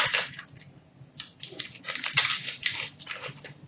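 Hockey trading cards being flicked through and slid against one another in the hands: two spells of quick, faint rustling scrapes, a short one at the start and a longer one from about one and a half seconds in.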